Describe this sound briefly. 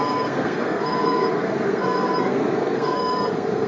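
Audi parking-sensor warning beeping inside the cabin, set off by the car-wash brushes and spray around the car.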